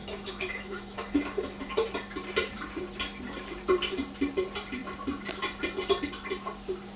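Sugar water poured from a plastic pitcher through a large funnel into a glass carboy, the liquid gurgling and splashing irregularly as it runs in. A steady low hum sits underneath.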